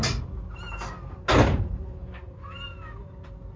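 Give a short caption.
Young kittens mewing.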